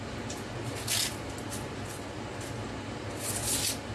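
A kitchen knife scraping and peeling the dry papery skin off an onion: a few brief, scratchy strokes, with a short cluster near the end. A dishwasher runs underneath as a steady low hum.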